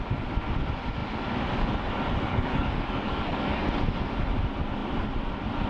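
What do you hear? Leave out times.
Boeing 777-300ER's twin GE90-115B turbofan engines running as the jet rolls along the runway and taxis, a loud, steady noise with a heavy rumble.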